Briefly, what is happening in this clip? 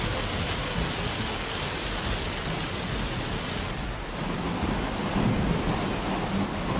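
Heavy rain falling on a car's windshield and roof, heard from inside the car: a steady rushing noise with a low rumble underneath.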